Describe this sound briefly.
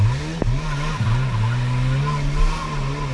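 Stand-up jet ski engine running hard, its pitch dropping and climbing back several times as the throttle is let off and squeezed again, over rushing water and spray.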